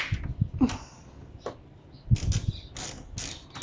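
Hands working the fasteners of a motorcycle's stock plastic radiator guard: irregular light clicks and scrapes of a tool and plastic parts, which pause for about a second midway and then start again.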